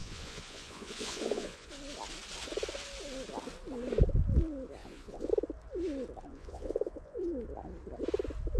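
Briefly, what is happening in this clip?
Feral pigeons (rock doves) cooing over and over, several birds overlapping in low burbling calls.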